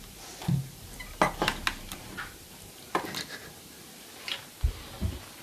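Scattered light plastic clicks and knocks from a 3D-printed prosthetic hand on a wooden table as its fingers close on an orange, with a couple of dull low thumps near the end.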